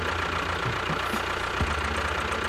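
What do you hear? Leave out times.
Engine-like running sound with a knocking beat and a constant high whine, holding steady throughout.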